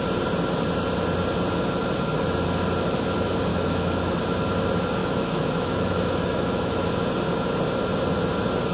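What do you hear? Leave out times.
Laser engraver at work: the steady hum and whoosh of its air-assist pump and fume-extraction blower, with some low shifts in pitch as it engraves.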